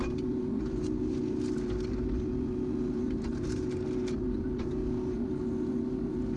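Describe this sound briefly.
Kubota U-35-4 mini excavator running steadily at working revs.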